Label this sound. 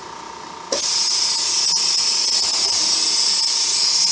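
vacuum gripper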